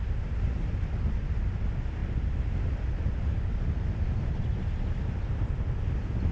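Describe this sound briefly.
Steady low rumble of a car driving along the road: tyre and wind noise with no change in speed.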